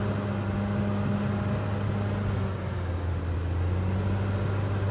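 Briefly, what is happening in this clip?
Caterpillar D6R XL bulldozer's diesel engine working.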